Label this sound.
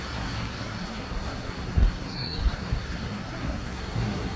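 street ambience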